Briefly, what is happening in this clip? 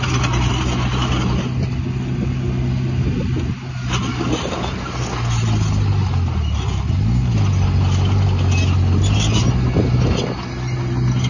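Heavy diesel earthmoving machinery running.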